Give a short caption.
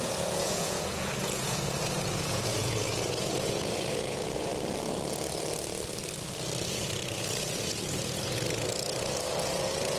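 Several racing riding lawn mowers' small engines running together.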